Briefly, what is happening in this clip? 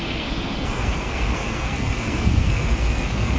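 Steady hiss of rain and wet road noise.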